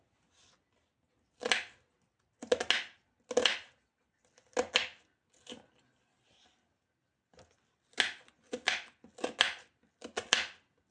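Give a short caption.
Kitchen knife slicing a red onion on a bamboo cutting board: about a dozen separate short cuts at an uneven pace.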